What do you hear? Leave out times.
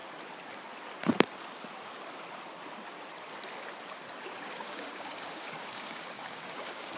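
River water flowing, a steady low rush.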